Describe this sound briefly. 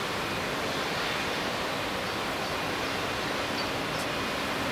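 Heavy industrial plant giving off a steady, even rushing noise, with a faint high whine and a low hum running through it.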